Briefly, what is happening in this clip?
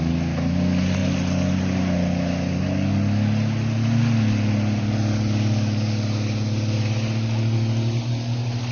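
Jet ski engine running steadily.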